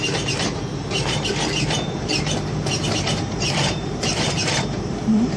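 Juki industrial sewing machine humming steadily while a shirt placket is edgestitched, with irregular rustles of the shirt fabric being guided under the presser foot.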